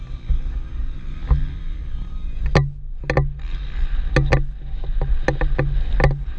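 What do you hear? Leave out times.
Wind buffeting the action camera's microphone in a steady low rumble. Over it come sharp clicks from the DSLR rig the camera is mounted on, several in quick runs, and faint motorcycle engines rising and falling.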